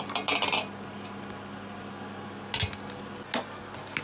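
Metal utensil clinking against a metal pot while boiled potatoes are mashed: a quick run of clinks at the start, then a few single knocks later on.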